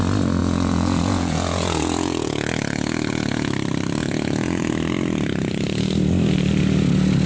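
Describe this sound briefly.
Dirt bike engines revving hard on a steep trail climb, the pitch rising and falling as the throttle opens and closes.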